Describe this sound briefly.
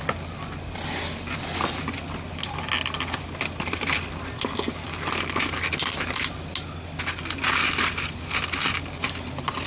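Clear plastic packaging crinkling and rustling as it is handled, in irregular crackly bursts.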